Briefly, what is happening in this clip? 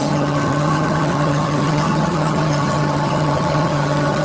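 Inside the cabin of a 2006 Orion VII diesel transit bus at speed: the Cummins ISL diesel drones steadily under a drivetrain whine that slowly rises in pitch as the bus gathers speed. A few light rattles come through now and then.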